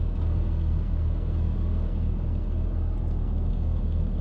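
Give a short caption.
Engine of a grapple-equipped loader running steadily close by, with a regular low throb.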